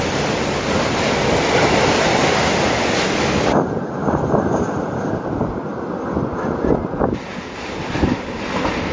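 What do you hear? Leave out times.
Freight train of tank wagons hauled by an electric locomotive passing close, wheels clattering and rumbling over the rails.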